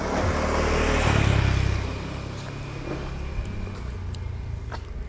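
A motor vehicle going past: a rushing rumble that swells and then fades over about two seconds, followed by a few faint clicks.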